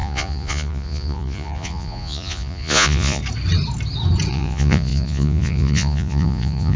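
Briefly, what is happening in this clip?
Hand-cranked 3D-printed plastic screw jack being wound up under a car, giving a steady run of small clicks and ticks from the crank and threaded rod.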